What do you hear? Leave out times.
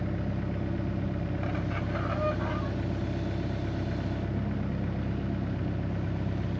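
Mini excavator's diesel engine running steadily while the hydraulics swing the arm and lower the thumb onto a wooden stump.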